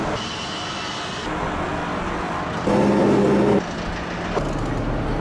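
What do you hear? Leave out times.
Building-site plant noise in short cut-together stretches: diesel machinery running.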